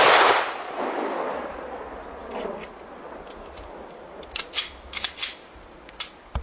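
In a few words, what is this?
pistol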